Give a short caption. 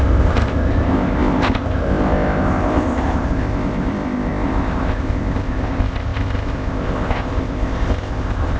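Diesel engine of a New Holland C185 compact track loader running steadily, driving a hydraulic snowblower that is throwing snow. It is a loud, even drone with a steady hum in it, heard from inside the cab.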